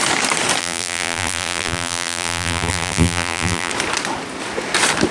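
Clear plastic sheeting crinkling and rustling as a painted plastic scooter body panel is handled and lifted on it, with a few low bumps near the middle.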